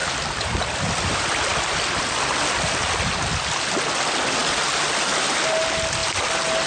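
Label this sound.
wind and water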